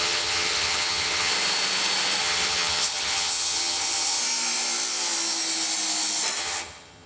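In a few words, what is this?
chop saw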